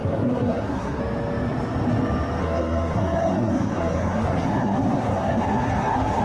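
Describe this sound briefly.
Tsukuba Express TX-2000 series electric train heard from inside the passenger car.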